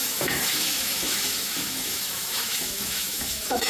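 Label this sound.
frying food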